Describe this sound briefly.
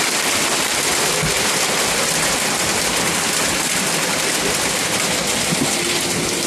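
Hail and rain falling on a wooden deck and patio furniture: a dense, steady patter full of small ticks, with a few sharper knocks.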